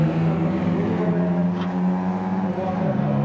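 Škoda Favorit rally car's four-cylinder engine held at steady high revs through a corner. Just after two and a half seconds in, its note drops to a lower pitch.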